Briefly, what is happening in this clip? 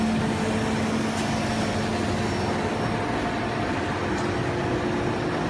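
Steady hum and fan-like whoosh of machinery running in a laser-cutting workshop.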